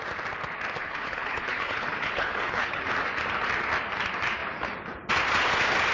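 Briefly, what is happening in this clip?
Large audience applauding, a steady dense clatter of many hands clapping.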